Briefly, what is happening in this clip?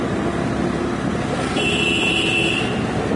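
Motor scooter running along a road, its engine and road noise steady while riding in traffic.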